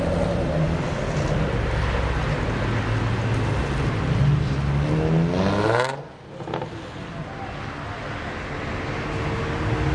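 Car engines running as cars pull away, one revving up with a rising pitch just before six seconds in. The sound then drops away suddenly and builds back up to steady engine noise toward the end.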